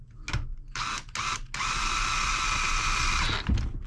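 Cordless DeWalt drill-driver (a drill, not an impact driver) spinning a socket to run the cylinder nuts down the studs of a two-stroke motorcycle engine. Two or three quick blips of the trigger, then a steady motor whine for about a second and a half that stops abruptly, followed by a click.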